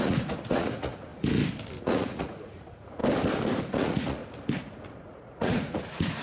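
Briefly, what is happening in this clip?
Golden Black Hole compound firework battery firing.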